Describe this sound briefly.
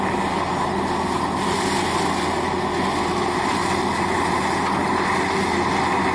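Erkunt Nimet 70 tractor's diesel engine running steadily under load as it pulls a Paksan square baler working through straw windrows, growing gradually louder as it comes closer.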